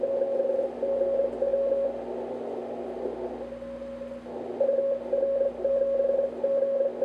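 Morse code (CW) signal from an amateur radio transceiver's speaker: a single tone keyed on and off in dots and dashes over steady band hiss, with a low steady hum beneath.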